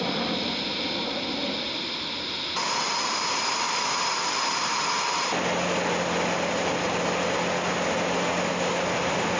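Eurofighter Typhoon jet noise: a steady rushing hiss with a faint steady whine under it. The sound changes abruptly twice, about three and about six seconds in, where the shots are cut together.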